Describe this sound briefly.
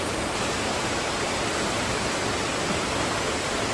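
A steady, even rushing hiss with no distinct events.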